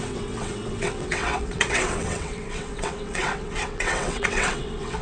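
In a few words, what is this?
spatula stirring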